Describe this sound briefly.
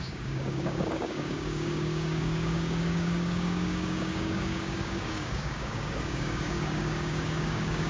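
Saab 9-3 Viggen's built turbocharged four-cylinder engine pulling hard under acceleration, heard from inside the cabin.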